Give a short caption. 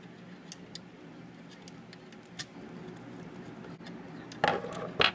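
Small metallic clicks and clinks of a screwdriver and metal hardware at the front shock mount of a 1/14 scale truck's aluminium frame, a few at a time.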